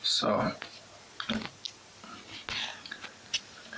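A short, quiet breathy vocal sound from a person, then about three sharp, isolated clicks spread over the next second or so, with faint murmurs near the end.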